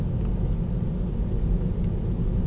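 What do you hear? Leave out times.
Steady low road and tyre noise inside the cabin of a Tesla Model 3 electric car moving slowly, at about 20 mph.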